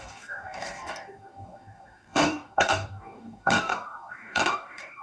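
Metal wire skimmer clinking against cookware while fried pakodas are lifted out and set down: several sharp clinks in the second half.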